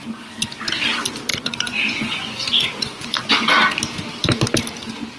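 Typing on a computer keyboard: faint, irregular key clicks as a line of code is entered.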